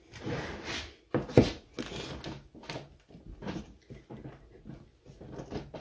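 Bath bomb mix being pressed and packed into a mold, with a run of short scrapes and knocks against a wooden table and one louder knock about a second in.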